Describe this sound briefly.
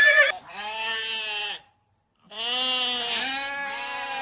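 Sheep bleating.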